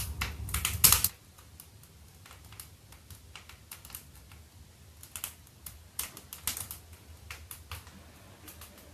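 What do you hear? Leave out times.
Scattered clicks, taps and knocks of someone moving about in a small wooden sauna room.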